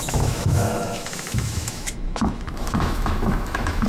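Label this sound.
footsteps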